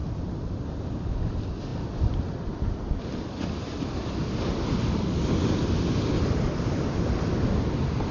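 Ocean surf washing in over rocks below, with wind rumbling on the microphone; the wash grows louder about three seconds in.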